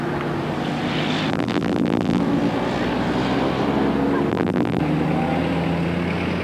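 Diesel engine of a Type 96 eight-wheeled armoured personnel carrier running as the vehicle drives off, a steady low hum that holds one pitch and ends just before the close.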